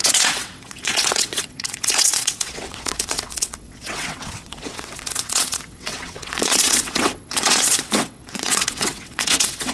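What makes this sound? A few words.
slime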